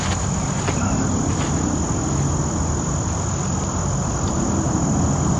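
Crickets trilling steadily in one unbroken high-pitched tone over a low outdoor rumble.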